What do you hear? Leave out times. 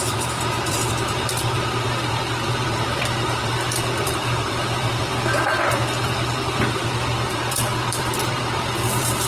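Dishes and cooking utensils clinking and knocking now and then over a steady low hum.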